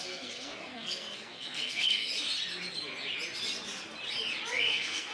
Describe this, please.
Soundscapes > Indoors
28/08/2025 - Tashkent, Uzbekistan Bird market on Tashkent bazaar Zoom H2N
market, birds, livestock